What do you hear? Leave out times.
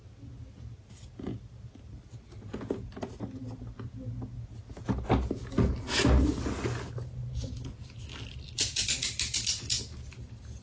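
Hands handling a cardboard figure box: card rubbing, sliding and scraping as the box is turned and its flaps are worked open.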